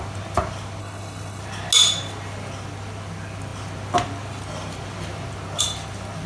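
A spoon clinking against a metal muffin tin as vegetables are spooned into its cups: a few light taps, then a sharp ringing clink about one and a half seconds in and two more later.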